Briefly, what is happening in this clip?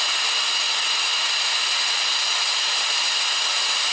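Gas torch flame hissing steadily while melting silver in a ceramic dish.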